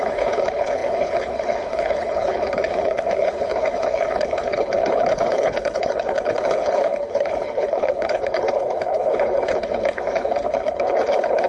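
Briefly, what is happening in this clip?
A mountain bike ridden slowly over stony ground, heard through a camera mounted on the bike: tyres crunching over gravel and stones with a constant rattle of many small knocks as the front end takes the bumps.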